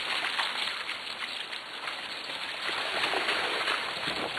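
Steady rushing noise of a dog-powered rig rolling fast over a wet, muddy, leaf-covered track behind a running sled-dog team.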